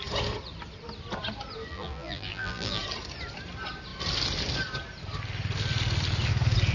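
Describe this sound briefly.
Chickens clucking around a farmyard garden.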